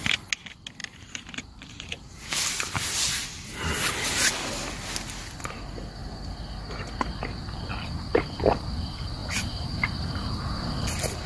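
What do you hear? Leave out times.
Rustling and scattered light clicks and knocks of someone moving about and handling gear.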